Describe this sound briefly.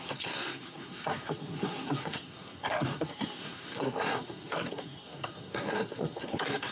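Fingers working at a plastic dashboard trim panel: scattered, irregular clicks, taps and scrapes of plastic as the cover panel is pulled at to free its clips.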